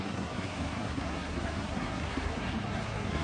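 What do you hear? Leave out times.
Fiat (New Holland) 480 tractor's diesel engine running steadily as the tractor is driven.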